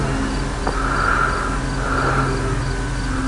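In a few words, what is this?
cricket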